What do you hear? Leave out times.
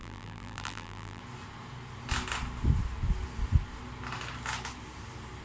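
Rustling of a child's winter jacket as hands fumble at the bottom of its zipper, in several short bursts.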